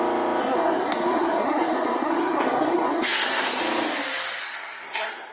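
Shop air compressor motor running steadily, then shutting off a little over three seconds in with a loud hiss of released air that fades over about a second. A short hiss follows near the end.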